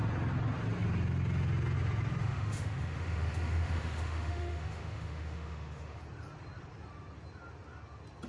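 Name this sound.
vehicle engine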